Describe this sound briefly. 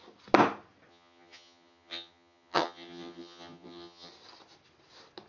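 A bar of red rouge (iron oxide) stropping compound is rubbed back and forth along the edge of a firm veg-tan leather scrap.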